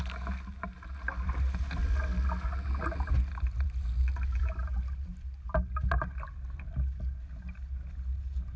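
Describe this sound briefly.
Wind buffeting the microphone and water rushing and splashing past a Mach 2 Moth sailing dinghy moving at speed.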